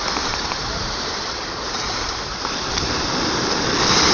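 Small sea waves breaking and washing around the shallows, a steady rush of surf that swells as a wave breaks near the end.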